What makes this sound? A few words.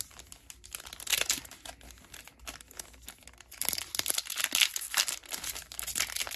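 booster pack wrapper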